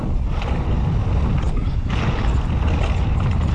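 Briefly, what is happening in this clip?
Wind buffeting the action camera's microphone as a Pivot Phoenix 29 downhill mountain bike runs fast down a dirt trail, mixed with the steady rush of its tyres on the dirt. A continuous, loud, low rumble.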